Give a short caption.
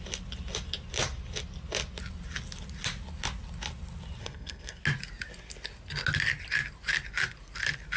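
Close-up chewing of a lump of chalk.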